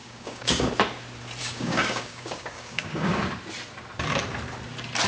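Kitchen drawers and wooden cabinet doors being opened and shut while rummaging through them, giving several separate knocks and clacks.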